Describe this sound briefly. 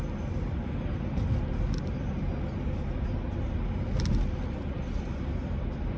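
Road and tyre noise of a car driving at highway speed, heard from inside the cabin: a steady low rumble with no let-up, marked by a few faint clicks.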